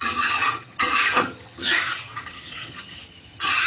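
A flat spatula scraping and stirring spice paste around a black iron kadai, four scraping strokes with a longer pause before the last. This is the masala being fried down (kosha) in oil.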